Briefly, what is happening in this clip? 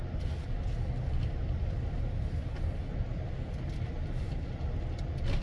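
Car cabin noise while driving.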